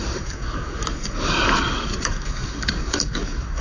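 Light handling noise with two sharp plastic clicks, the louder one near the end, as bulb holders are fitted back into a van's rear light cluster.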